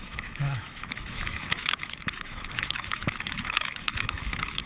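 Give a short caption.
Mountain bike rolling fast down a wet dirt-and-gravel trail: a steady rush of tyre noise on the surface, full of small clicks and knocks from the bike rattling over the ground.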